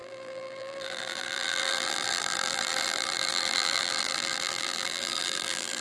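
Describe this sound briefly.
Band saw cutting the curved profile of an ogee foot out of a wooden block: the hiss of the blade in the wood over a steady motor hum.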